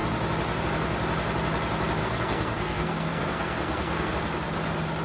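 Domestic electric sewing machine running steadily at speed, stitching a seam through fabric: a constant motor hum with the needle's very fast, even ticking.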